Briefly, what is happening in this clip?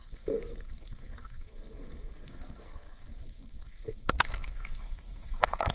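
A small wooden fishing boat's motor running.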